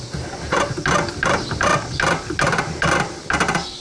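Router table lift being cranked to raise the router and its lock miter bit, with a ratcheting click about three times a second.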